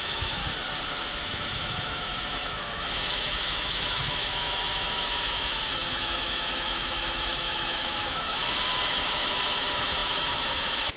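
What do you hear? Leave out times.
Cordless drill with a 3/16-inch bit boring through drywall, enlarging small pilot holes for drywall anchors.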